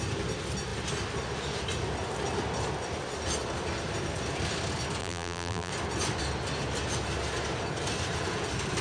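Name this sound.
freight train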